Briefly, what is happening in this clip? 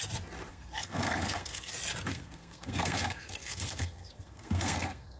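A small metal trowel scraping and prying along the inside rim of a plant pot through gritty potting mix, in about six separate strokes, loosening the root ball of a large kalanchoe for repotting.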